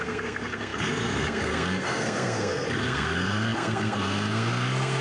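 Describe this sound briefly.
Mack truck's diesel engine straining in four-wheel drive on a muddy climb.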